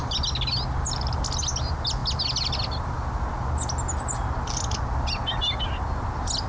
a robin against the distant white noise of the A303
14 January 2018, 14:30